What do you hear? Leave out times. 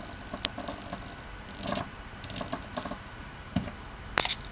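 Scattered small clicks, scratches and rattles of hands handling a plastic joystick controller and small plastic fischertechnik parts, with a few sharper clicks among them.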